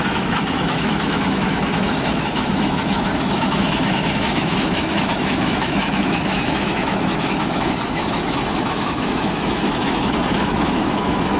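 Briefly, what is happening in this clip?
Bizon Rekord Z058 combine harvester running while harvesting: its diesel engine and threshing machinery make a steady mechanical din that grows gradually louder as the combine comes up close.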